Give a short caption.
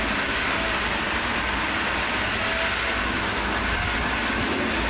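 Steady background noise, a low rumble under an even hiss, with no distinct event.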